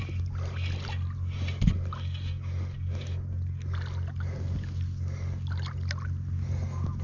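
Ultralight spinning reel being cranked as a small freshwater drum is reeled in, with faint irregular clicking and light water splashing. One brief knock about one and a half seconds in, over a steady low hum.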